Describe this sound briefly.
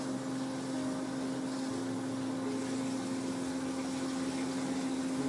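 Steady machine hum at one constant low pitch, like a motor or fan running without change.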